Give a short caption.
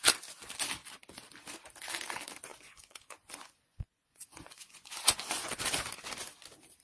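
Plastic courier mailer bag torn open by hand, its plastic crinkling and rustling with sharp crackles as the book inside is pulled out.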